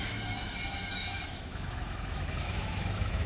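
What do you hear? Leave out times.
Diesel tractor engine running steadily at low speed while towing a trailer loaded with bricks.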